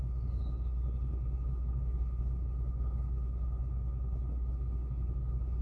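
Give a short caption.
Steady low rumble of idling vehicle engines.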